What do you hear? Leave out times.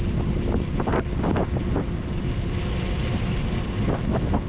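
Loud, steady wind rushing over the microphone of a camera moving quickly down a paved road, with a few small knocks.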